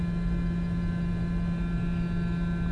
Borne Sulinowo, Polska - Sewage treatment plant @ Borne Sulinowo
sound recorded at the gate to sewage treatment plant @ borne Sulinowo. Binaural records